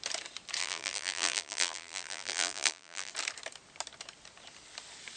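Paper pollen bags crinkling and rustling as they are opened and tipped over a metal pot, a dense run of crackles that thins to scattered faint ticks about three seconds in.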